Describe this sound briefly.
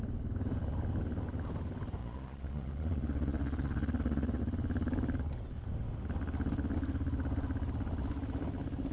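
Twin-cylinder adventure motorcycle engine running on the move, steady and loud. Its level dips briefly a few times as the throttle eases off.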